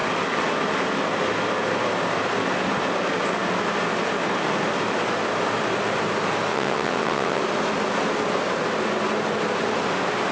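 R32 stainless-steel subway cars standing at the platform with their doors open, giving off a steady hum and rush of onboard equipment and ventilation, with a few faint steady tones.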